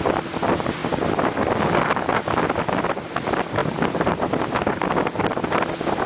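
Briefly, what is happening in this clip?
Heavy wind buffeting the microphone as a small open motorboat runs across the water, a loud, steady rush broken by constant quick gusts, with the boat's motor and water noise underneath.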